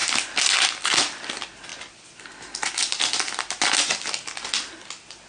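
Foil booster-pack wrapper crinkling as it is torn open and handled, in bursts: loudest in the first second and a half, then again around three to four seconds in.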